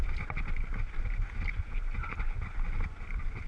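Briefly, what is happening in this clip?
Mountain bike riding over a gravel track.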